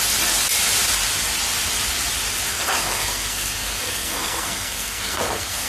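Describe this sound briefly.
Water spinach and garlic sizzling in a frying pan over a gas flame while being stir-fried with wooden chopsticks, which click against the pan several times.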